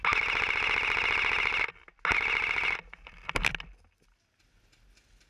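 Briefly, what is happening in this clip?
M4-style airsoft rifle firing on full auto: two rapid, even bursts of shots with a steady high whine.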